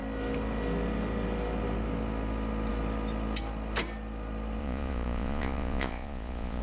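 Heavy equipment engine running steadily, with a few sharp knocks a little after three and a half, four, five and a half and six seconds in.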